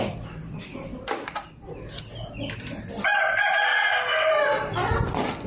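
A rooster crowing once, a long wavering call starting a little past halfway, over scattered clicks and rustles of grain and a plastic sack being handled.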